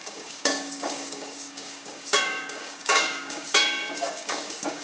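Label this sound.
stirring pan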